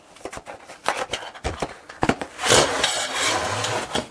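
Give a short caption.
Cardboard packaging being handled and slid out of a box: scattered taps and rubbing.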